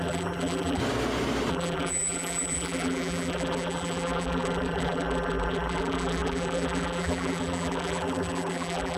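Diesel engines of a line of semi trucks running steadily, a low even drone. About two seconds in there is one brief high-pitched squeak.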